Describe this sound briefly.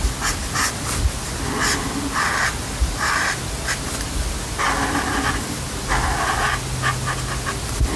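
Pen tip scratching across sketchbook paper in short, irregular strokes, with a few soft low knocks of the hand or pen against the book.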